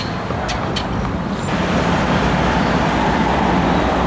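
Outdoor traffic ambience: a steady rumble of road traffic, with a few light clicks in the first second.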